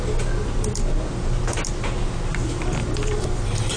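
Scattered clicks of a computer keyboard and mouse, a few keystrokes at a time, over a steady low hum.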